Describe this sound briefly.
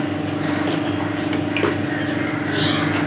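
Close-up eating sounds of chicken biryani eaten by hand: wet chewing and mouth smacks, with fingers squishing and mixing rice on the plate, in many short clicks over a steady low hum.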